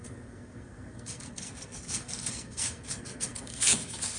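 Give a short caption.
Box cutter blade slicing through a paper template on a cardboard backing: faint, short scratching strokes in clusters.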